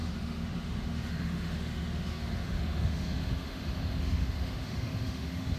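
A steady low rumble, with faint light ticks about once a second.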